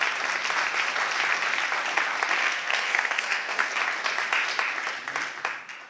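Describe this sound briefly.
Audience applauding.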